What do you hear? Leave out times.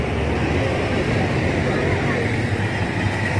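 Military vehicle engines running with a steady low drone as armoured vehicles move slowly past, under the chatter of a crowd.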